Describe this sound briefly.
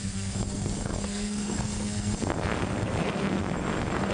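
DJI F450 quadcopter's electric motors and propellers humming steadily, heard from on board, with strong wind buffeting the microphone. The pitch of the hum shifts slightly several times as the throttle changes.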